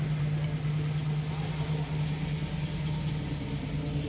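1969 Chevrolet Camaro SS's 402 cubic-inch big-block V8 held at steady revs during a burnout, one loud unchanging engine note with a broad hiss over it.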